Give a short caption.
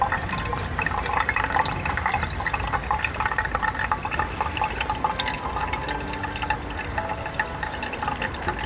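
Water being poured over freshly ground coffee to brew drip (pour-over) coffee, a steady pouring of liquid.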